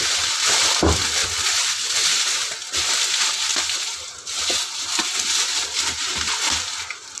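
Bubble wrap rustling and crinkling as it is wound around and squeezed over a small box by gloved hands, with scattered small clicks and a sharper click about a second in. It fades away near the end.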